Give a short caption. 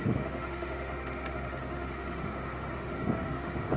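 A steady engine drone with a constant hum, punctuated by a few short thumps.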